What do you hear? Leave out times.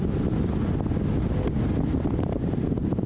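Steady low roar of wind buffeting the microphone of a deck-mounted camera on a 28-foot Nordic Heat V-hull powerboat running at high speed, with the boat's engine and hull-on-water noise mixed in underneath.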